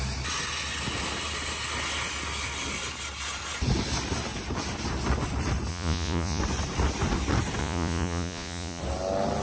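Traffic and road noise heard from inside a moving car, with wind hiss that turns rough and gusty on the microphone about three and a half seconds in. Near the end an engine note rises steadily in pitch as a vehicle accelerates.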